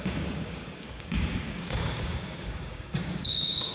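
A basketball being dribbled on a wooden gym floor, a few bounces about a second apart, with a sneaker squeaking on the floor near the end.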